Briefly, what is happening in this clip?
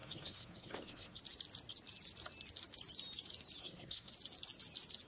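Sparrows chirping in a fast, unbroken stream of high chirps.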